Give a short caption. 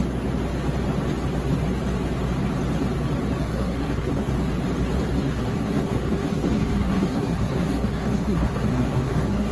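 Frick sawmill running under Caterpillar engine power: a steady, loud engine drone with the big circular saw and carriage working.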